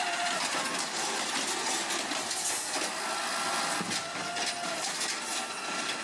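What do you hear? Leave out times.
Automated side-loader garbage truck with an Amrep body running its hydraulics, with the engine revved: a steady whine while the arm holds a cart tipped over the hopper.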